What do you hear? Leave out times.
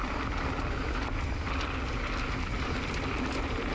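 Mountain bike riding down a dirt trail.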